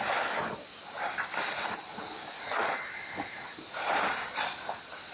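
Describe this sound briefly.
Crickets chirping in a steady high trill, over irregular rustles and cracks.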